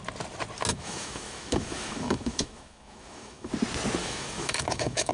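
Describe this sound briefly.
Scattered clicks and light metallic clatter of hand tools and small metal parts being handled: a screwdriver and bits picked up from among keys on a car seat while the steering-wheel cruise control buttons are taken off.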